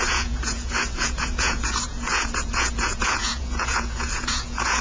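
Pen writing on paper: a quick run of short scratching strokes as letters and symbols are written, over a faint steady hum.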